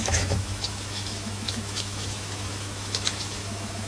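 Scattered light clicks and taps of a plastic recoil starter pulley being handled and seated on a small two-stroke engine's housing, a few quick ones about half a second in and a pair about three seconds in, over a faint steady low hum.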